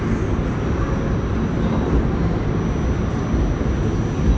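Steady low rumble of an R46 subway train running, heard from inside the car.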